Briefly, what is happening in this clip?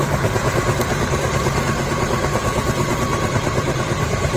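Kaman K-MAX intermeshing-rotor helicopter flying slowly with an air-conditioning unit slung on a long line: a steady, rapid rotor chop under a steady turbine whine.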